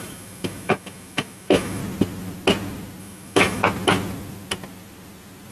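Marker pen tapping and stroking on a whiteboard as a formula is written: about a dozen faint, short, irregularly spaced ticks.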